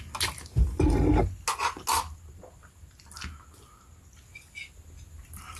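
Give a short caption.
Instant mi goreng noodles being slurped off a fork and chewed, with wet mouth smacks and sharp clicks.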